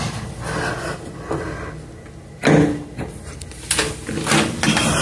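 A few short thumps and knocks in a small room, the loudest about two and a half seconds in, followed by several softer ones near the end.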